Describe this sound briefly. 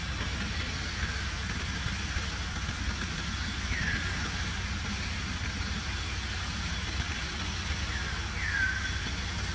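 Steady outdoor background hiss, broken by a few short high chirps that fall in pitch.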